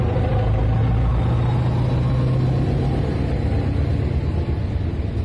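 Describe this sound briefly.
SM42 diesel-electric locomotive hauling a double-deck passenger train.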